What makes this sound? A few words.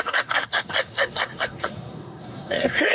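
laughter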